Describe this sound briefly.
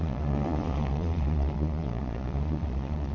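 Cabin running noise of a JR 113 series electric train at speed: a steady low rumble of wheels on rail and motors.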